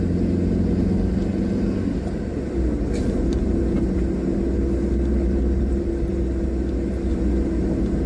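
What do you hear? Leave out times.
Car driving along a paved road, heard from inside the cabin: a steady low rumble of engine and tyres, with the engine note drifting gently up and down.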